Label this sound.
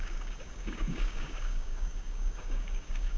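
fish splashing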